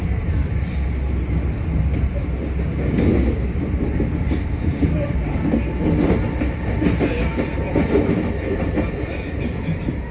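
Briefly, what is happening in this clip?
LIRR Budd M3 electric multiple-unit train running along the track, heard from the leading car: a steady rumble with wheels clicking over rail joints and switches.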